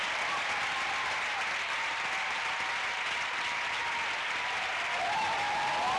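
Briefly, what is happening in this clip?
A large theatre audience applauding steadily after the final line of a performance.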